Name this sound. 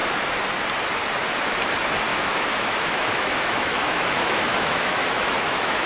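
ocean waves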